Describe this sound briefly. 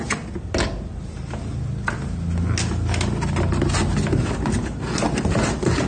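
Plastic wrapping crinkling and cardboard packaging rustling in irregular bursts as a boxed machine is unpacked by hand, with scattered light knocks.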